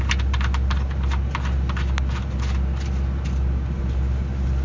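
Brass drain plug being screwed by hand into the boat's transom drain hole below the sterndrive: a run of irregular small clicks and ticks, over a steady low rumble.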